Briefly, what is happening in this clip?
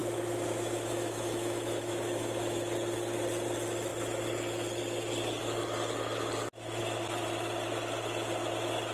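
Rice combine harvester running steadily, its engine and threshing machinery making a constant hum, heard from on top of the machine beside the grain tank.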